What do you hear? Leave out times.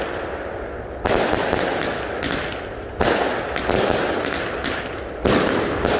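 Consumer firework cakes ('Creepy Freak Show', four chained together for 64 shots) firing in sequence.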